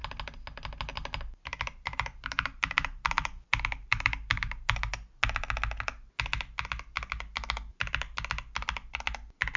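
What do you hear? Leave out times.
Typing test on a tray-mount Keychron V5 mechanical keyboard with Wuque Studios Aurora Clear switches, Keychron Pixel Universe OSA dye-sublimated keycaps, tape and PE foam mods and lubed, Holee-modded stabilizers. A steady, dense run of keystrokes with a couple of brief pauses.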